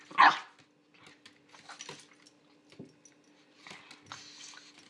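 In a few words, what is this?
dog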